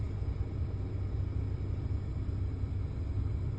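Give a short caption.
Steady low rumble of a car's interior, even and unbroken.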